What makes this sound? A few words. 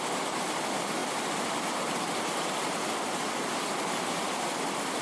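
static noise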